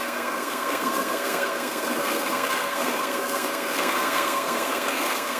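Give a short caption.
Worx Landroid M WR141E robotic lawn mower running while it mows, heard from a camera riding on its deck: a steady electric motor whine in several pitches over a rushing hiss.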